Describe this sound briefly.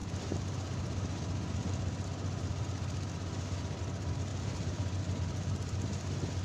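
A fishing boat's engine running steadily under way, a constant low hum, mixed with wind on the microphone and water rushing past the hull.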